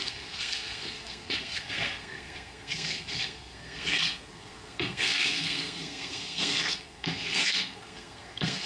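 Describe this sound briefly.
A wooden stick scraping excess epoxy filler off a plywood surface in short, irregular strokes.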